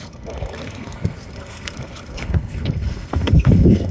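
Wind buffeting the microphone on a small boat on open water, with scattered faint clicks and a louder low rumbling gust about three and a half seconds in.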